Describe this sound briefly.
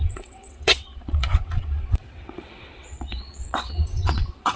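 Small birds chirping, with scattered light clicks and taps and a few low rumbles.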